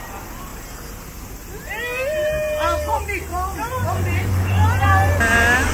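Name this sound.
voices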